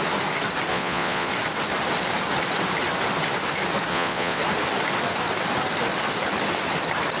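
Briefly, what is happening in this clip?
Heavy rain falling steadily, a constant even hiss with no breaks.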